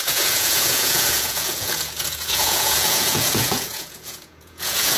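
Plastic bags being handled, shaken out and opened, crinkling and rustling in irregular bursts with a brief lull about four seconds in.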